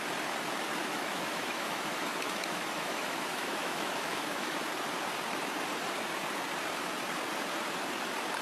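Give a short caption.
Steady rush of a shallow creek running over rocks, with a few faint clicks.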